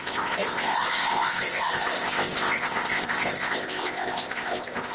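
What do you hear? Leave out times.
Audience clapping.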